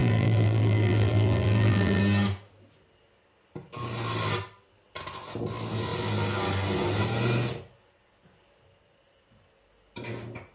Recorded during inhouse construction work with H2N, no editing.
banging, construction, drilling, hammering, power-tools